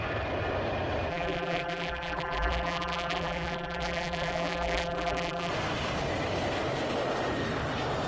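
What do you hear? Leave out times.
Airliner jet engines running loud as the plane passes.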